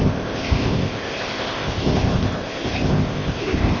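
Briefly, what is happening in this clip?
Pakistan Railways Green Line express's CRRC Tangshan passenger coaches rushing past at high speed: a loud, steady roar of wheels on rail and rushing air with a deep rumble.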